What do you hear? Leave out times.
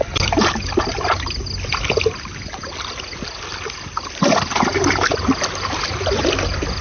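Shallow sea water lapping and trickling among shore rocks, with a few scattered knocks.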